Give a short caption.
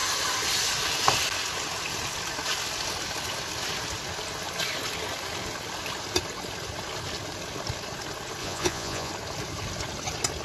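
A few sharp knocks.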